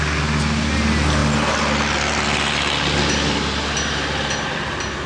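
A motor vehicle with a low engine hum passes by, its sound swelling about a second in and then slowly fading. Faint, short high peeps repeat in the second half.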